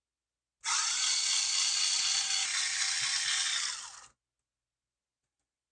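Electric screwdriver running for about three and a half seconds, backing out a screw that holds a TV's button board. It spins up at the start and trails off near the end.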